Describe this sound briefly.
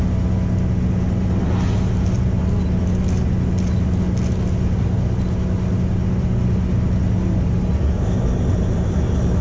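Tour boat's engine running steadily, a low, even hum.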